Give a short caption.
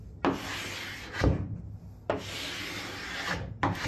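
Short rasping strokes of a hand scraper pulling softened finish off a cherry tabletop, one after another with brief gaps.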